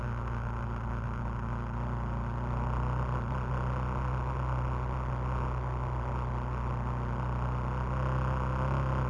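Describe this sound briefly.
KTM 990 SMT's V-twin engine heard from on board.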